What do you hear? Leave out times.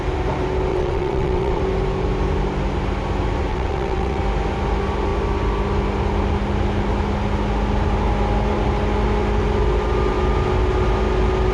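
Seibu 2000 series electric train heard from inside the car, accelerating. The whine of its DC traction motors and gears rises slowly in pitch as speed builds, over a steady rumble of wheels on rail, and grows gradually louder.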